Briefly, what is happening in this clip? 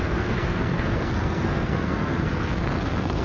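Kawasaki Ninja ZX-10R's inline-four engine running at a steady cruise under heavy wind rush on the microphone.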